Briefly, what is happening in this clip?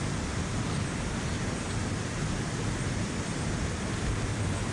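Steady, even rush of a seven-tier waterfall's falling water.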